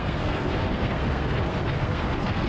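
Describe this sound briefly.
Loud, steady wind rush on the microphone of a GoPro on a motorcycle riding at highway speed, with the bike's engine and tyre noise under it.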